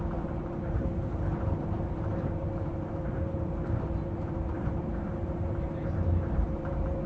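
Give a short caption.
Tokyo Monorail Series 1000 (Hitachi-built, resistor-controlled) running at a steady pace, heard from inside the car: a heavy low rumble of the rubber tyres on the guideway beam, with two steady humming tones held throughout.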